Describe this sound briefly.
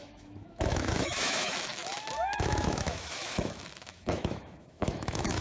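Consumer aerial firework cake firing in quick succession: repeated bangs and crackling bursts.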